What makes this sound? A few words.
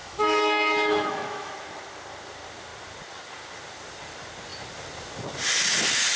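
train horn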